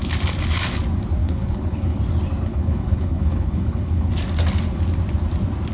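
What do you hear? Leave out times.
Plastic bag of drinking straws crinkling in several short bursts as a toddler handles it, over a steady low hum.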